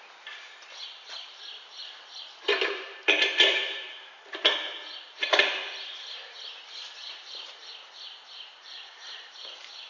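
Metal air cleaner housing being handled and set onto the carburetor of a 1967 Chevrolet Camaro's engine: a handful of sharp metallic clanks and rattles come between about two and a half and five and a half seconds in. A rapid, evenly repeating high chirping goes on underneath throughout.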